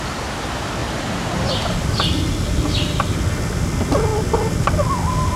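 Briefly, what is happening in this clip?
Domestic chickens clucking and calling.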